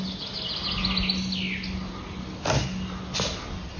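A recurve bow is shot: the string is released with one sharp, loud snap about two and a half seconds in. A fainter knock follows under a second later.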